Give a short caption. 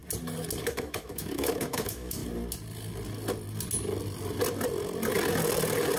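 Two Beyblade Burst tops, Vanish Fafnir and Choz Valkyrie, spinning in a plastic stadium: a steady whirring hum with scraping as they grind over the plastic, and repeated sharp clicks where they collide.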